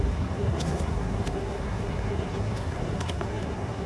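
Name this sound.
keyboard keycap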